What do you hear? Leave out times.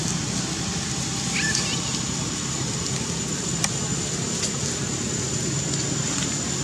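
A steady low rumble of background noise.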